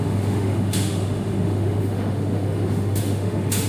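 Steady low hum and rumble of running laundromat washing machines and dryers, with three brief hisses about a second in and near the end.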